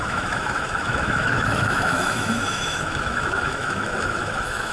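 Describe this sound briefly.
Scuba diver's regulator breathing heard underwater.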